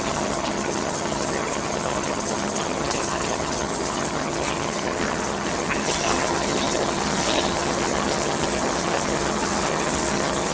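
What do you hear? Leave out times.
Water spraying down from a rain-room enclosure's overhead nozzles, switched on by remote.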